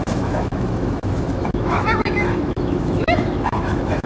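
Boerboel giving short, high-pitched yelps while playing, about two seconds in and again a little after three seconds.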